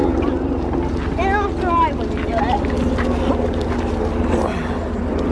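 Low, steady drone of an aircraft passing overhead, with a fast, even pulsing under it; the listeners take it for a helicopter hidden in the clouds.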